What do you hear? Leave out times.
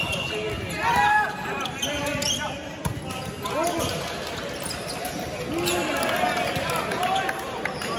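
Volleyball played in a large hall: players' voices and chatter echo, broken by several sharp thuds of the ball being struck and bouncing on the wooden court.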